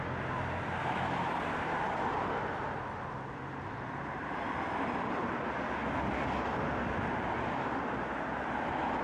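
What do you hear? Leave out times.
Convoy of race support cars passing one after another on a town street, the engine and tyre noise swelling and fading as each car goes by.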